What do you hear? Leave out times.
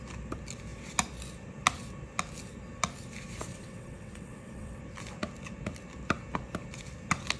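Metal ink knife working thick letterpress ink on a hard slab: irregular sharp clicks and taps as the blade scrapes, folds and spreads the ink.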